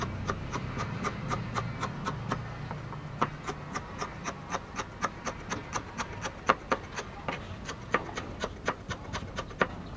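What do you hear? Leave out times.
Kitchen knife chopping lemongrass on a wooden cutting board.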